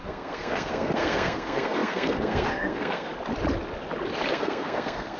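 River water splashing and lapping at the bank as a hooked sockeye salmon is drawn in near the surface, with wind on the microphone and scattered small knocks.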